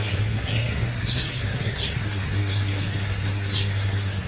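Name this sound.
bird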